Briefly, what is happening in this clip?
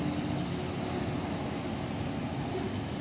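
A steady, distant engine drone that slowly fades.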